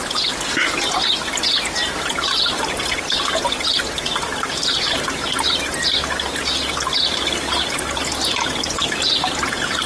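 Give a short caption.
Natural spring water trickling and dripping into a stone-lined pool.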